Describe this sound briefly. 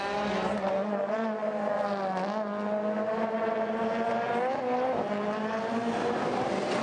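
World Rally Car's turbocharged four-cylinder engine revving hard, its pitch climbing and dropping back at each gearchange a few times.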